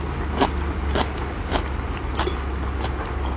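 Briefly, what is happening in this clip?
A person chewing kimchi and japchae noodles close to the microphone, with frequent small crunching and wet mouth clicks.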